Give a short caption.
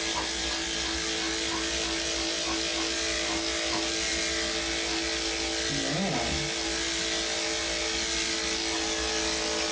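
Electric dog grooming clippers running with a steady hum while shaving off a heavily matted coat.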